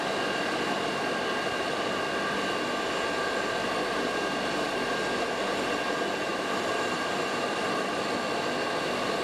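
Colloid-mill peanut butter grinder running steadily: an even mechanical drone with a steady high whine on top.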